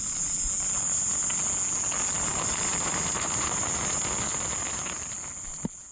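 Crickets and other night insects trilling steadily at a high pitch, with a rustle and faint clicks underneath and a short knock near the end, all fading out at the close.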